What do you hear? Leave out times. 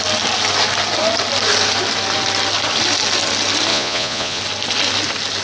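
Spiced beef frying down in a thick, dark masala in a nonstick pan, sizzling and crackling as a wooden spatula stirs it. This is the dry-frying (kosha) stage, where the liquid cooks off and the meat browns.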